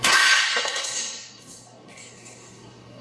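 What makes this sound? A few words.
rifle shot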